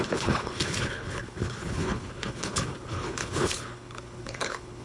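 Plastic tackle boxes being handled and rummaged through: scattered clicks, knocks and rattles, the loudest right at the start.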